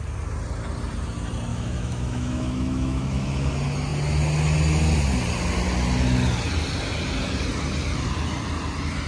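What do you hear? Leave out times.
A car passes on the wet road: engine hum and tyre hiss on wet asphalt build up.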